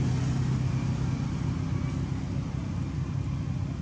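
A motor vehicle's engine running with a steady low hum, slowly fading.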